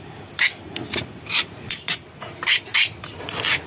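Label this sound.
spoon scraping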